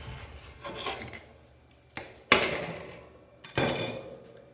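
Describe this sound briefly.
Metal spatulas scraping across and knocking against the stainless-steel cold plate of a rolled-ice-cream pan.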